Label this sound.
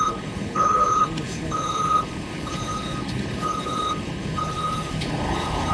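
reversing alarm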